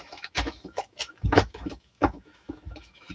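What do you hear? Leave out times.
Scrapbooking papers and a plastic sticker pouch being handled on a desk: light rustling with a string of irregular clicks and taps.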